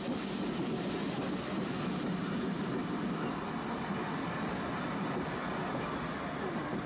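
Vintage wooden-bodied compartment carriages of a heritage steam train rolling past on the rails, a steady rumble of wheels and coaches.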